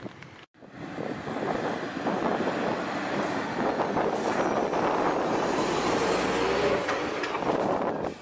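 Heavy off-road fire truck driving past close by on a dirt track: loud engine and tyre noise that starts about half a second in, builds, holds steady and drops off near the end.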